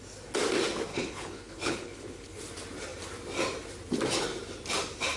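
A string of sharp snaps and knocks from karate kata being performed: uniforms snapping and feet striking a wooden floor. The loudest comes about half a second in, and shorter ones follow more and more often toward the end.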